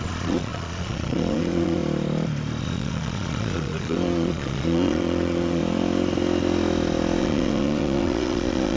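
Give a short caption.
2007 KTM 250 EXC-F's single-cylinder four-stroke engine running under way, holding steady for stretches.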